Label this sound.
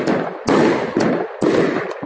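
fireworks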